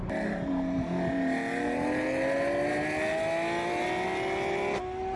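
Porsche 991.2 GT3 RS's naturally aspirated flat-six revving up under hard acceleration, its pitch climbing steadily for several seconds, then dropping sharply near the end as the revs fall.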